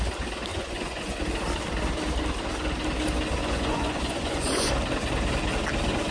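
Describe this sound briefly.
Low, steady hum of a vehicle engine running nearby, growing slowly louder.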